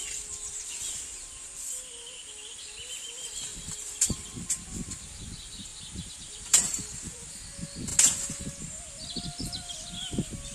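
Birds chirping outdoors, then from about three and a half seconds in, leaves and stems rustling with a few sharp chops as Lasia spinosa stalks are cut with a long knife in the undergrowth.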